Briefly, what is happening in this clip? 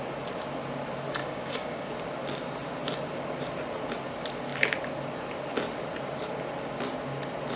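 Chewing raw serrano peppers with the mouth closed: scattered short wet clicks and crunches.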